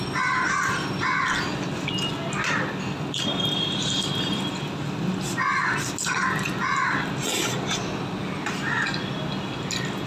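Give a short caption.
Close-up eating sounds of rice and curry eaten by hand: fingers mixing rice and tapping on a steel plate, and chewing, heard as scattered small clicks. Crows caw in the background in short runs of three or four calls.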